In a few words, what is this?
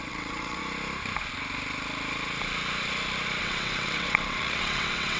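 motorcycle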